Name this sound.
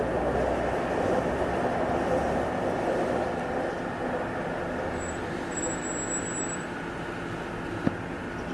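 ambient noise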